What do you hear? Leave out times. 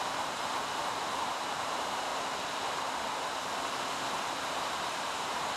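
Steady rushing noise with a few faint steady tones held under it, unchanging throughout, on the audio channel of an FPV plane's video downlink as recorded by the ground DVR during level cruise.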